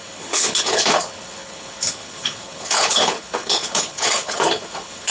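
Metal hand tools clinking and clattering as they are rummaged through in a toolbox, in several short bursts.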